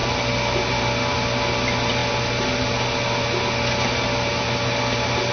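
Steady low electrical hum under a faint even hiss: room tone with nothing else happening.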